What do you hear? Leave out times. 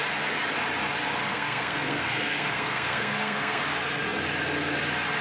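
Electric pressure washer running: a steady motor hum under the hiss of the water jet spraying onto a washing machine's plastic tub.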